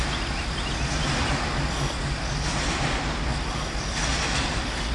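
Double-stack intermodal freight train rolling past: a steady rumble of wheels on rail.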